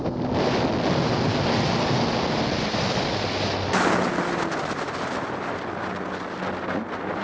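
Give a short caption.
Helmet-camera audio of a Triumph Daytona 675's three-cylinder engine under way, with heavy wind rush over the microphone.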